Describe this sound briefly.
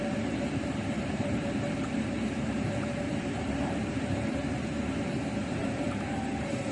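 Running noise inside a Hankyu 5100 series car, a resistance-controlled electric train: a steady rumble of wheels and running gear at speed.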